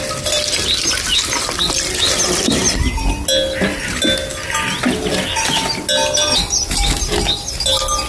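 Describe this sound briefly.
Small bells on goats clinking and ringing irregularly.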